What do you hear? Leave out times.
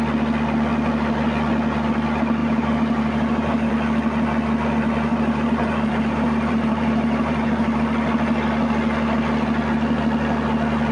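Large diesel generator engine running steadily with a deep, even hum. The uploader takes the sound, along with the dark exhaust smoke, as a sign that something is wrong with the engine.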